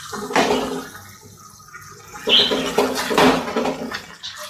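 Thick tomato and green chilli purée poured from a glass bowl into a non-stick kadhai of cashew-onion paste, then stirred in with a silicone spatula: wet squelching and sloshing, with two sharp knocks, about half a second in and again past three seconds.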